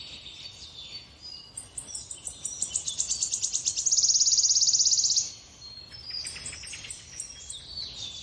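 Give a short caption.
Songbird singing from a bird video played on a television.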